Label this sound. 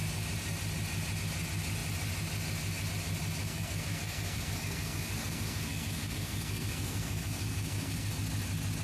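truck engine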